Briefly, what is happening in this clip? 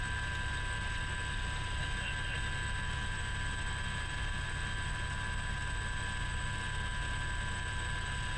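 Aérospatiale Alouette II helicopter in flight, heard from inside the cockpit: a steady turbine whine with several high tones over the low rumble of the rotor and engine.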